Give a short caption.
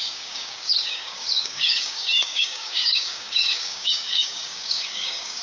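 Birds chirping.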